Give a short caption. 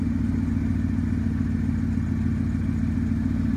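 Superformance Mark III Cobra's 5.0-litre Ford Coyote V8 idling steadily through its side exhaust pipes, a deep, even exhaust note with no revving.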